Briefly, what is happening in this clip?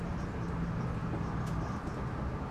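Interior running noise of a Régiolis B 84500 bi-mode train on the move, working on its diesel engines: a steady low rumble of the engines, wheels and track.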